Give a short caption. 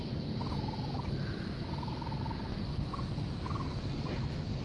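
Baby raccoons calling.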